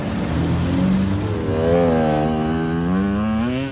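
A vehicle engine running, its pitch sagging and then climbing as it revs up toward the end.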